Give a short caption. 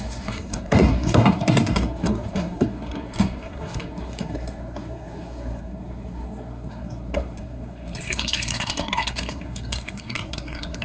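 Flour tipped from a bowl into a Rotimatic's flour container with a brief sliding hiss.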